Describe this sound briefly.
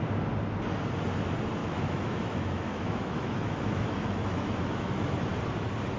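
Steady car-factory assembly-line noise: an even rushing sound with a low hum underneath and no single clank or tool standing out.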